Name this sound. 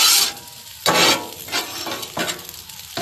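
stirring food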